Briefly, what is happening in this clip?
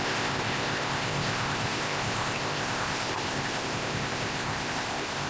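Steady rushing of water from a small rock waterfall spilling into a pond.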